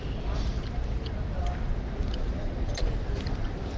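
Metal fork and spoon scraping and clinking on a plate of curry-soaked roti as it is cut apart, with one sharper clink about three seconds in, over a steady low rumble of traffic.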